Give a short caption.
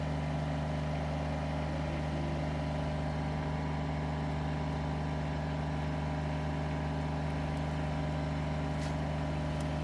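Kubota compact tractor's diesel engine running steadily, a constant hum at one engine speed.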